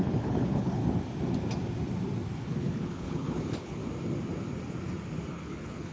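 Thunder rumbling, loudest at the start and slowly dying away over several seconds, over the steady hiss of rain.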